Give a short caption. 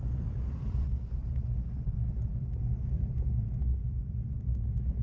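Steady low wind rumble on a bicycle-mounted camera's microphone, mixed with tyre noise on wet tarmac and small scattered clicks.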